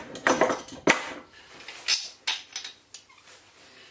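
Metal hand tools clinking and clanking as water pump pliers are picked up off an adjustable spanner on a wooden workbench. There are several sharp knocks in the first two and a half seconds, then it goes quieter.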